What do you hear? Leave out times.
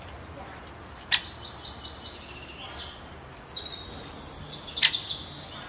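Birds chirping and trilling in the background, with scattered sharp clinks of a metal spoon and knife against the clay tagine dish.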